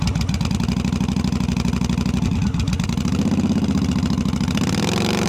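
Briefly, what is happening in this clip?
Yamaha V Star 1300 (XVS1300) V-twin motorcycle on loud drag pipes, pulling away and riding along at a steady pace.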